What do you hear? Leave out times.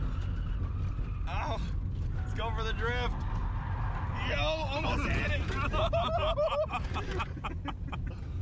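Chevrolet Cobalt fitted with two electric turbochargers, heard from inside the cabin while driving on a track: a steady, loud engine and road rumble, with voices and laughter over it.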